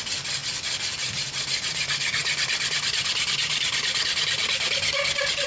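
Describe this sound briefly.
Hand drill friction fire: a wooden spindle spun rapidly back and forth between the palms, drilling into a wooden hearth board with a fast, rhythmic rubbing.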